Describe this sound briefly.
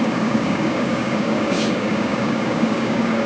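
Steady hum and hiss of commercial kitchen equipment around a deep fryer.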